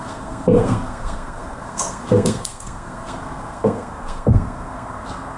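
A few short knocks and clicks of small objects being handled and set down, the loudest about half a second in, with a quick run of sharper clicks between about one and a half and two and a half seconds in.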